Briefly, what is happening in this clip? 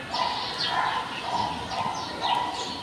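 House crows cawing.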